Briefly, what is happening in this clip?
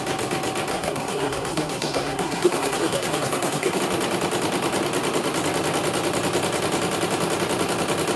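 CNY portable computerized embroidery machine stitching a design, running continuously with a rapid, even clatter of needle strokes.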